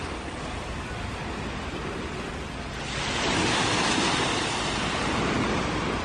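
Small waves washing onto a sandy beach, with wind on the microphone; the surf swells louder about halfway through.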